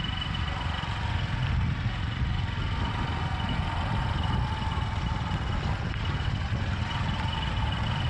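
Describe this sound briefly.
Bodaboda motorcycle taxi under way: wind rushing over the microphone with the small motorcycle engine running underneath, a steady, loud rumble.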